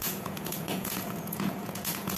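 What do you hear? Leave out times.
Corn kernels crackling and popping irregularly as the cob roasts over a gas stove burner flame, over a steady low hum.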